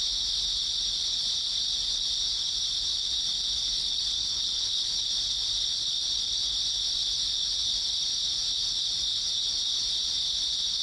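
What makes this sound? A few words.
cricket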